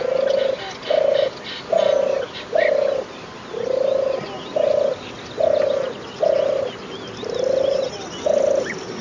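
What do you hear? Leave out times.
Evening birdsong in the open: scattered high chirps, trills and short warbling phrases from several birds.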